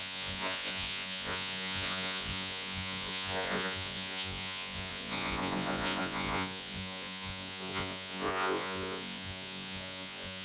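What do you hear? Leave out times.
Julienned carrots and sweet potato sizzling in oil in a frying pan as they are stirred with a spatula.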